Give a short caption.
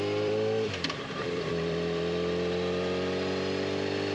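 Yamaha FJR1300's inline-four engine running at a steady cruise.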